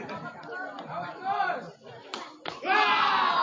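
Spectators talking and calling out over one another, with a couple of sharp knocks about two seconds in, then loud shouting from about two and a half seconds in.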